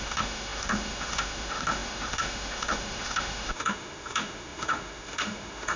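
3D-printed plastic mechanical clock ticking evenly, about two ticks a second, from its printed escapement. A steady background noise under the ticks cuts off nearly four seconds in.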